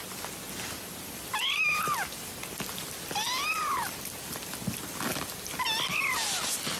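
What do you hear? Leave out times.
Young kittens mewing.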